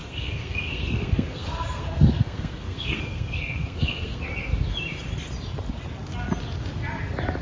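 A run of faint, short high chirps, each falling slightly, two or three a second, stopping about five and a half seconds in, over quiet outdoor background. A single soft thump about two seconds in is the loudest sound.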